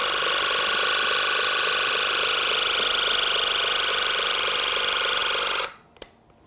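An ear irrigation machine's pump runs steadily while it flushes warm water through the tip into the ear canal to wash out wax. It cuts off suddenly about five and a half seconds in, followed by a single small click.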